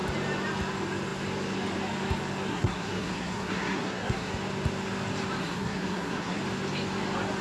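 Steady low hum of room noise picked up by a phone's microphone, with a few soft low thumps from the phone being handled while scrolling, the loudest about two and a half seconds in.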